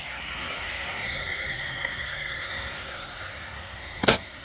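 A soft, steady hiss with one sharp click about four seconds in.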